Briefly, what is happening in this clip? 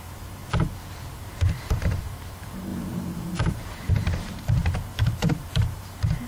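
Typing on a computer keyboard: irregular key clicks at an uneven pace, with a few louder, heavier key strikes among the lighter ones.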